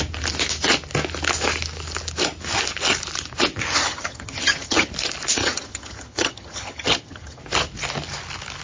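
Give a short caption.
A large mass of glossy slime being kneaded and squeezed by hand, crackling and clicking in quick bunches with a couple of quieter lulls.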